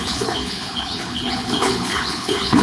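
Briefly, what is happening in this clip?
Kittens wrestling and scrambling on a foam play mat and a plastic toy: soft scuffs and a few sharp knocks.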